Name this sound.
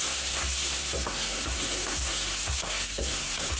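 frying pan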